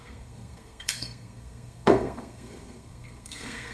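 Small plastic clicks as Edison educational robots are handled and switched on, with a sharp knock about two seconds in as one is set down on a wooden table.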